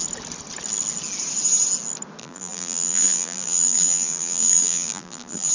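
Fishing reel being cranked, a steady high whir in spells with a few short pauses, as a hooked crappie is reeled in to the bank.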